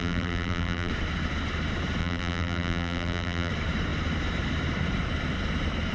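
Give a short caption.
UH-60 Black Hawk helicopter's twin turboshaft engines and main rotor running: a steady turbine whine over a low rotor hum.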